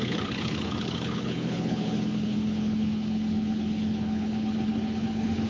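Military tank engines running steadily as a column of tanks drives along, a deep drone that holds one pitch throughout.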